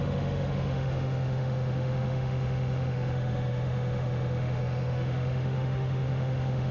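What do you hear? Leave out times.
Case 450C crawler dozer's diesel engine running steadily while finish grading.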